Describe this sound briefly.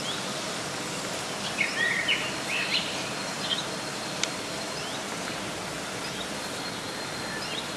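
Small birds chirping in short clusters of calls, on and off, over a steady outdoor background hiss.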